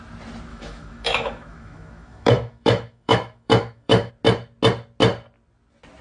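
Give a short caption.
Metal clicks and clinks of hand tools and parts as the flywheel, starter cup and nut go back onto a Subaru mower engine's crankshaft.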